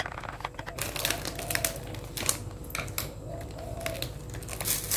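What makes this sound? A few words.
packaging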